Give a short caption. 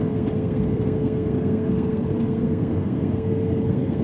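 Cabin noise of an Airbus A320 landing, heard from a window seat over the wing: a steady engine hum with a constant tone.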